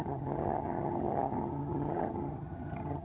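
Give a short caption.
Motorcycle engines running in a loud, steady low rumble, the revs rising and falling again and again as the bikes ride on at low speed.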